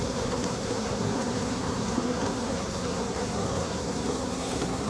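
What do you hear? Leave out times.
Honeybees humming steadily around an opened hive, a dense, even buzz of many bees.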